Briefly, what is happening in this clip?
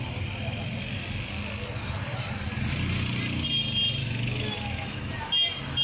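Motorcycle engines running in a crowded street, with many men's voices talking over them.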